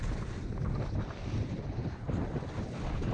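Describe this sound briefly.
Wind buffeting the microphone of a camera carried by a skier at speed, over the hiss and scrape of skis carving on packed snow, surging irregularly with the turns.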